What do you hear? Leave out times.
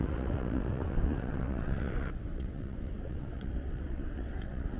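Outdoor city street ambience.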